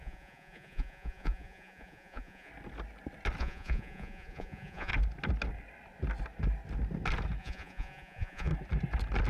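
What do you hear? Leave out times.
Irregular muffled knocks, clicks and low thumps picked up underwater through a GoPro's waterproof housing fixed to a chum pot.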